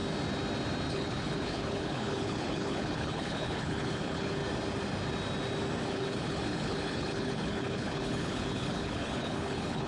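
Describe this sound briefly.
Four-head CNC mortising machine's high-speed router spindles running and cutting mortise slots in wooden rails: a steady whine over the noise of the cutting.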